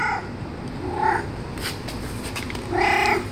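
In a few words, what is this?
cat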